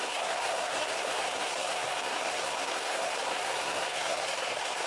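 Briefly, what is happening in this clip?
A vehicle engine running steadily and loudly under way, with a rough, rattly tone.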